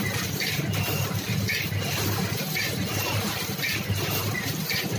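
Rusk cutting machine running: a steady motor hum with a short sharp click about once a second as the feeder and cutter cycle.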